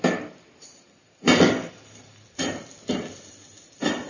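A non-stick pot knocking and scraping against the metal grate of a gas stove as it is shifted by its handle, in about five short clatters spread across a few seconds.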